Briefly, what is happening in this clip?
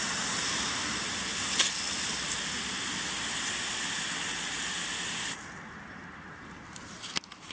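Garden hose spray nozzle squirting water: about six short squirts.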